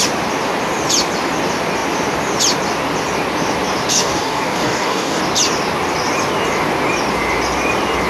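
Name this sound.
stream and birds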